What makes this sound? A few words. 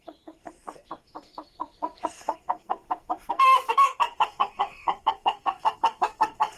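chicken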